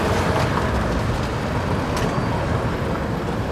West Loop Gate, Chicago, IL, USA - Nearing Union Station, Chicago (Urban ambiance)
Simple recording of downtown ambiance near Chicago's Union Station. Just me with a Tascam DR-07 set up on a concrete ledge, peering out towards cabs and bikers racing down one of the city's busier avenues. Used a wind screen and low cut filter, was around 9 AM in the middle of July morning commute. You can also hear people walking past and pulling luggage on rollers and little bits of their conversations.